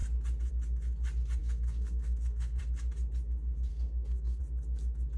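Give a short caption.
Steady low rumble with many small clicks and taps over it.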